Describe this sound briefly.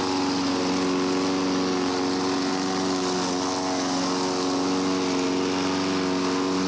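Radio-controlled petrol rotary lawn mower running steadily as it drives itself through tall grass, the engine and blade cutting.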